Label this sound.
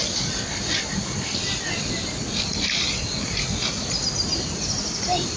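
firewood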